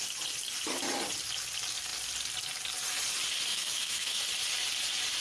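Pieces of fish frying in hot oil in a kadai, a steady sizzle.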